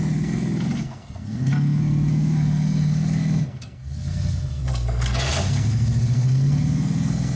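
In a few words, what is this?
truck engine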